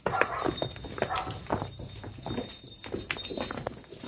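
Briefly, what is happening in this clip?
A cow's hooves knocking irregularly on hard-packed ground and brick paving as she walks.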